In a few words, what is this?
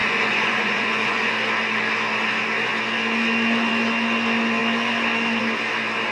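blender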